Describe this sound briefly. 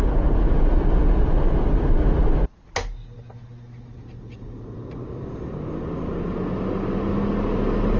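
Small ceramic space heaters' fans running: first the Honeywell UberHeat's fan with a steady rush of air.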